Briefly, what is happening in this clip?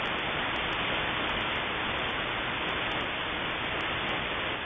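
Steady hiss of radio static from a web-based shortwave receiver in AM mode, tuned to an empty spot in the 11-metre CB band with no station coming through.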